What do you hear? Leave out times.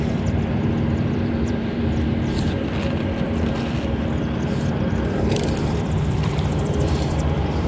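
A steady low engine drone with a constant hum runs throughout. A few short clicks and swishes sit on top of it.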